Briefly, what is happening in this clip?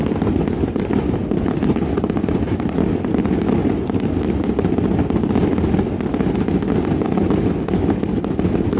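Aerial fireworks bursting in a dense, continuous barrage: many overlapping booms and crackles merge into a steady rumble with no pause.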